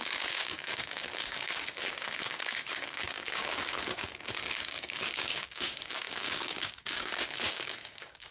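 Clear plastic packaging holding diamond painting drills, crinkling and rustling as it is handled. The crinkling dies away near the end.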